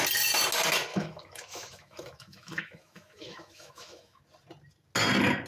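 Dishes being hand-washed in a plastic bowl of soapy water: a loud splash and slosh of water for about a second, then quieter sponge scrubbing and light clinks of utensils, and a second short burst of splashing near the end.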